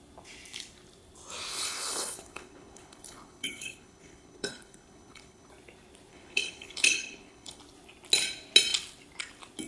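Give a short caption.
Eating chow mein noodles with a metal fork.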